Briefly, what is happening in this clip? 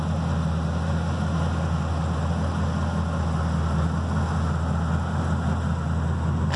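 Square-body Chevrolet dually pickup's engine idling steadily, heard close to the truck.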